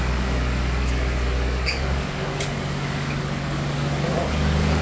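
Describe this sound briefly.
A vehicle engine idling in the street.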